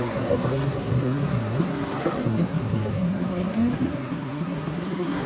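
Two tomcats yowling at each other in a fight standoff: long, wavering cries that rise and fall in pitch and overlap. The cries cut off abruptly near the end.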